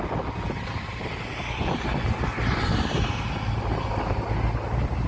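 Caterpillar 307B mini excavator's diesel engine running steadily under load as the machine tracks toward the truck bed, with a brief hiss near the middle.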